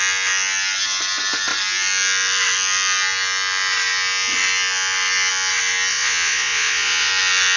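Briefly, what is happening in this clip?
Braun MGK3220 cordless trimmer running with a steady motor buzz as it cuts the hair at the side of the head and around the ear.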